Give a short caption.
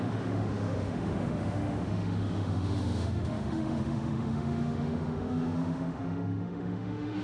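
Several open-wheel race cars running hard around an oval short track.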